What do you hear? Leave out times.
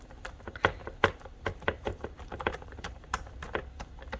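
Hands pressing and pushing soft, oiled pizza dough out across a metal pizza tray: a scatter of small irregular taps and clicks.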